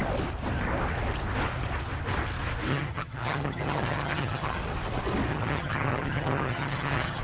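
Wind buffeting the microphone of a skier's body-mounted camera during a fast descent, a loud steady rumble, with the hiss and scrape of skis cutting through wind-crusted snow surging in and out with the turns.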